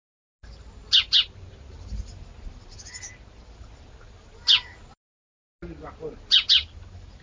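A bird chirping: short, sharp chirps, a quick pair about a second in, a single one near five seconds and another pair near seven, over a faint low background hum.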